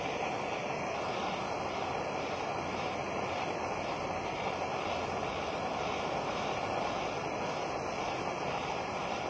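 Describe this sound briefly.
Brazing torch flame burning steadily: a loud, continuous, even hiss with no breaks, while it heats the work being shielded by the heat-blocking putty and the wet rag.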